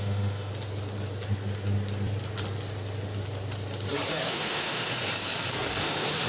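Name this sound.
sizzling pot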